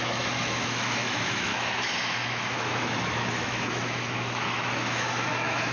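Ice hockey play on a rink: a steady wash of noise from skates on the ice, with a sharp stick or puck knock about one and a half seconds in, over a constant low hum.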